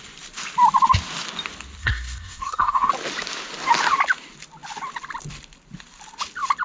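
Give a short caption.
Several domestic turkey toms gobbling again and again, sounding the alarm at noises in the woods.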